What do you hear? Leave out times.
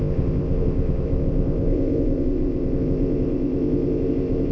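Ford Focus RS mk3's turbocharged 2.3-litre four-cylinder engine pulling hard at speed, heard inside the cabin with heavy tyre and road noise.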